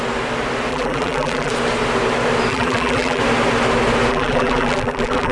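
A steady mechanical hum: a constant low drone under an even rushing noise, like a running motor or fan, with a few faint clicks about five seconds in.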